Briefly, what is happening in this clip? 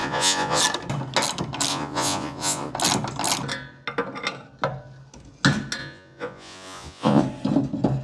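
Hand ratchet clicking in quick runs while a front brake drum is fitted and its spindle nut run down, with a few metal knocks from the drum and brake parts.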